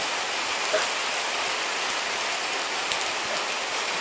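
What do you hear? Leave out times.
Steady rain falling, an even hiss with the odd nearer drop ticking.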